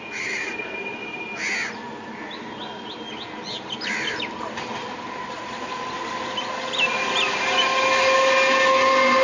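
Electric multiple unit suburban train approaching and passing close by: a steady electric whine over wheel-on-rail noise, growing much louder from about six and a half seconds in. Birds chirp a few times in the quieter first half.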